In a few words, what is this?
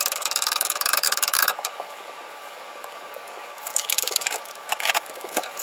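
spatula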